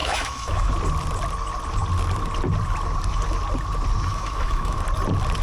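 A splash as a large common carp is let go into the water beside a kayak. Then water rumbles and laps against the moving kayak's hull, with two knocks, over a steady high drone of cicadas.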